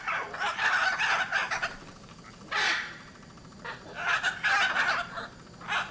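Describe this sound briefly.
Hyacinth macaws (Anodorhynchus hyacinthinus) calling: loud squawks in a run of bursts with short gaps between them.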